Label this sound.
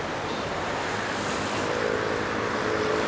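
engine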